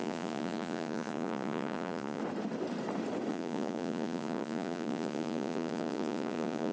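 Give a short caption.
Steady running of a motorcycle engine mixed with wind rush on the microphone while riding along a road.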